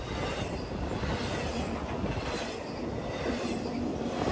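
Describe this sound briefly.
BNSF intermodal freight train passing close by.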